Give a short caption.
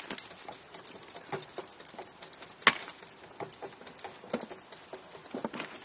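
Sharp metallic knocks and clinks of a steel hand hammer and tools on a steel rail and its clamp fittings, each strike ringing briefly.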